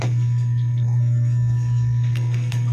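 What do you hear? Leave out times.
A steady low hum, with two sharp clicks.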